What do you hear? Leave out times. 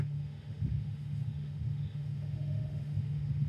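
Steady low rumble with a few light clicks over it.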